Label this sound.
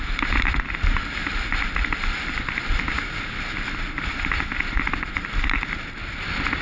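skis on snow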